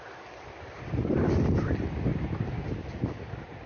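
Wind buffeting the phone's microphone outdoors: a quiet moment, then a gust of low, ragged rumble about a second in that eases off after another second.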